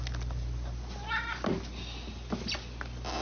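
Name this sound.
cat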